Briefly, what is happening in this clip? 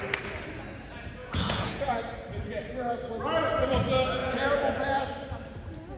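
A basketball being dribbled on a hardwood gym floor, with indistinct shouting voices echoing in the gymnasium.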